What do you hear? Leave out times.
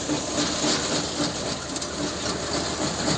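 Massey Ferguson 385 tractor's four-cylinder diesel engine running steadily under load, driving a PTO-powered threshing machine as crop is fed into it.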